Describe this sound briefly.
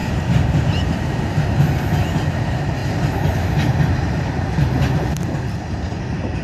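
A long freight train of covered goods wagons rolling past at speed: a steady rumble and rattle of wheels on the rails.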